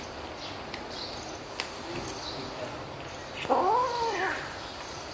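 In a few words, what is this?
cat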